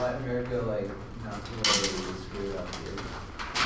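Low, quiet male speech muttered in a classroom, with a sharp knock about two seconds in, like something set down hard on a desk.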